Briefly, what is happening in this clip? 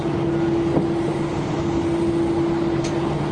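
Airbus airliner's jet engines running at idle, heard inside the cabin: a steady rushing noise with a constant droning tone, while the plane taxis toward the runway before takeoff.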